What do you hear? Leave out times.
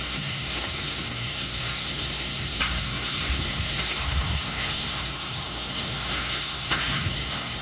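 Chopped bacon sizzling hard on a very hot discada, a steel wok made from a plow disc, over charcoal. A metal stir-fry spatula scrapes and taps across the steel as the bacon is kept moving, on a disc the cook says is too hot.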